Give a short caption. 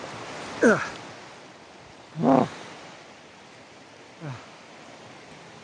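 Steady rushing of a nearby stream and waterfall.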